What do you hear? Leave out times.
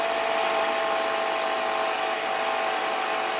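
Graco Magnum X5 airless paint sprayer's electric piston pump running steadily in prime mode, drawing paint up the suction tube and out the drain tube.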